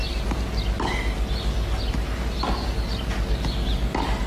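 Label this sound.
tennis ball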